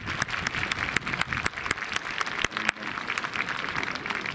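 Crowd of spectators applauding, many hands clapping at once.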